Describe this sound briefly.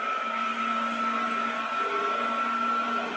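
Musashino Line 205 series electric train running, with a steady whine that rises slowly in pitch over a constant rumble of running noise.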